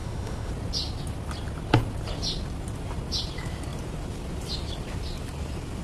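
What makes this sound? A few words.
chirping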